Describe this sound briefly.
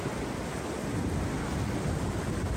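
Wind rumbling steadily on the microphone over the wash of ocean surf.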